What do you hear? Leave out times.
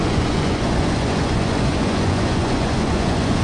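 The Rhine Falls, a large waterfall: a loud, steady rush of falling and churning whitewater.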